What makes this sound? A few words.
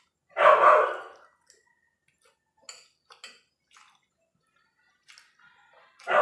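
dog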